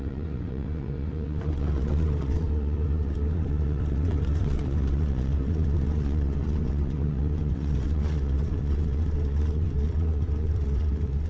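Airbus A319 jet engines heard from inside the cabin: a heavy low rumble under a steady whine that sinks slightly in pitch. It grows louder about one and a half seconds in and eases off near the end, with a few light rattles.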